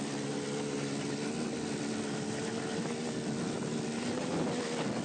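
Go-kart engine running steadily, its pitch wavering for a couple of seconds in the middle.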